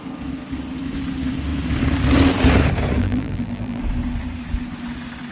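Mountain bike on 29-inch wheels bombing down a dirt and gravel track past the camera: a rushing roar of knobby tyres and wind that swells to its loudest about two to two and a half seconds in, then fades away, with a steady low hum beneath it.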